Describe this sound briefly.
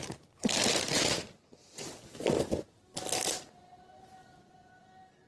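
Plastic courier mailer bag being torn open and handled, crinkling and rustling, with the plastic packets inside rustling as they are shaken out.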